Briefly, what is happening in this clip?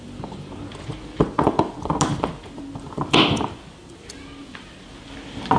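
Pliers prying and tearing spot-welded nickel strips off the ends of old NiMH battery cells: a run of sharp metallic clicks and snaps.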